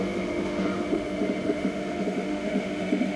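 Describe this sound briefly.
Steady hum of an aquarium pump, with water bubbling.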